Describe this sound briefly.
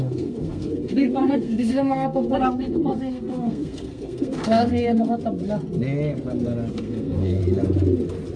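Pigeons cooing repeatedly in a loft: the low, wavering courtship coo of a cock paired with a hen in a breeding pen at pairing time.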